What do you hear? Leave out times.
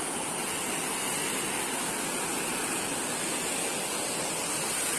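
Small waterfall cascading over rocks into a rocky stream: a steady rush of water.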